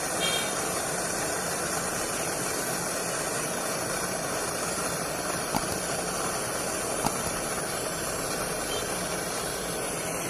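Brazing torch flame burning steadily while a copper pipe is brazed onto a rotary air-conditioner compressor. The steady noise stops suddenly near the end.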